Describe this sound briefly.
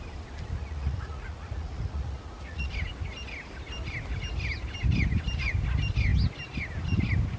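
Grey francolins calling: a few scattered calls.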